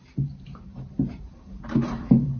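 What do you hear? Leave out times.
Kitchen knife cutting through raw butternut squash on a chopping board: the blade scrapes through the firm flesh and knocks on the board, several separate cuts at irregular intervals.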